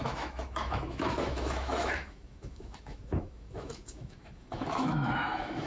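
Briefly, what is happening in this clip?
Cardboard card box and a stack of trading cards being handled: light rustling, soft taps and scrapes as the flap is opened and the cards are slid out.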